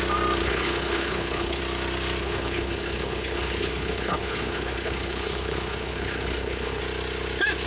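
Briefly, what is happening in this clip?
A small engine running steadily.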